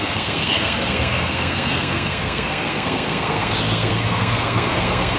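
Road traffic passing close by: engines of cars, a heavy truck and a jeepney running over steady road noise. A low engine drone swells about three and a half seconds in.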